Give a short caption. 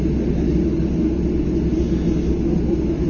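Steady low drone inside the cabin of a Boeing 737 airliner taxiing: jet engines at low power and cabin air blending into an even rumble.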